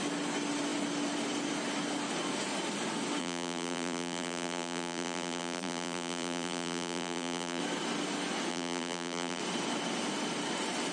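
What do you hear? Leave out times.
Line of cotton waste opening machines running steadily while cotton cutting waste is fed through, their electric motors and chain-and-belt drives making a loud, even mechanical noise with a steady hum.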